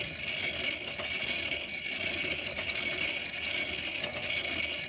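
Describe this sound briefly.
Hand-cranked wooden automaton running: its crank, shaft and cam mechanism clicking and rattling continuously as it is turned, driving the carved figure's fly swatter.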